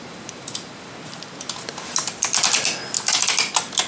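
Computer keyboard typing: a few scattered key clicks, then a fast run of keystrokes starting about two seconds in.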